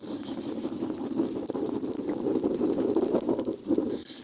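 Glowing embers of a wood fire being fanned to bring them into flame: a steady rush of moving air, with scattered sharp crackles and clicks.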